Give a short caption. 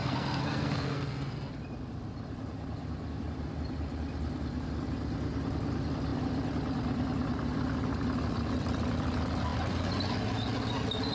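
M5 Stuart light tank, fitted with new Chevrolet engines, driving by with its engines running steadily and its tracks clattering.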